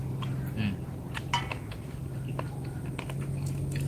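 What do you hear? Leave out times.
Chewing and biting on grilled chicken feet.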